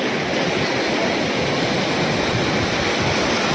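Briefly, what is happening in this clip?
Sea waves breaking and washing up the shallows: a steady rushing surf.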